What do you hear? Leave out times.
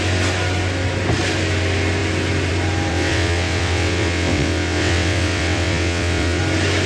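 A motor vehicle engine running steadily at a constant speed, a low hum with steady overtones.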